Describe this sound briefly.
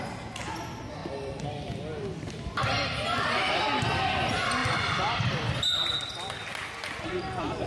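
A basketball bouncing on a gym's hardwood court during a youth game, with knocks and steps of play and a steady babble of voices, all echoing in the large hall.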